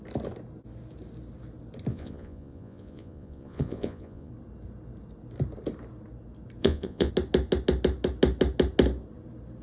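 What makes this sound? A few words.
spoon and bowl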